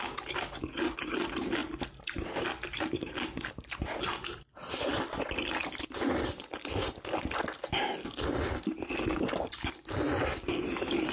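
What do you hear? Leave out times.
Close-miked eating sounds: a person chewing and slurping a soupy meal, with crunchy bites and wet smacking in a dense, irregular run.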